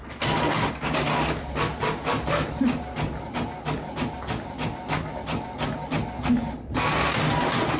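Canon GX6010 ink-tank inkjet printer printing a sheet: a steady run of rapid mechanical clicking and whirring from the paper feed and print head, louder for the last second or so.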